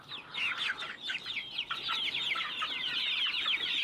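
A flock of hens and young chickens peeping and clucking continuously while they feed. It is a dense chorus of short, high, falling peeps.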